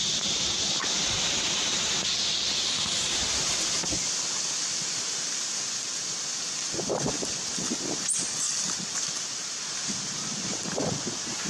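Dry leaf litter rustling and crackling in short, scattered bursts as a macaque walks over it. A steady high hiss of outdoor background cuts off suddenly about three and a half seconds in.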